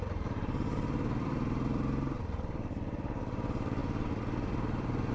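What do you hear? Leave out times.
Motorcycle engine running under way at low speed, its pitch stepping up and down a few times as the throttle changes.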